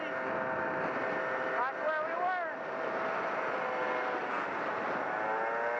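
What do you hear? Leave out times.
Honda PA50II Hobbit moped's small two-stroke engine running under way, its pitch climbing and levelling off several times with short dips and quick flicks as the throttle changes, over a rush of wind and road noise.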